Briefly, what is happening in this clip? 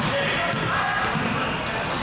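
Volleyball rally in a large gym: repeated sharp smacks of the ball being hit and bouncing, over a steady hubbub of indistinct players' and onlookers' voices.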